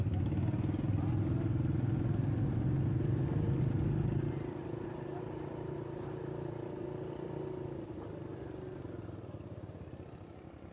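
Small motorbike engine running steadily and loudly, then easing off about three and a half to four and a half seconds in and slowly fading.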